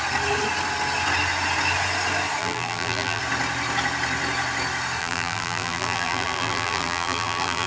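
Farm tractor's diesel engine running steadily as the tractor sits bogged in deep mud. Its low note shifts slightly just under two and a half seconds in.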